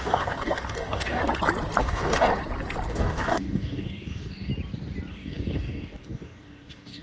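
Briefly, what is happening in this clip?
Kayak paddle strokes: the blades dipping and splashing in the water.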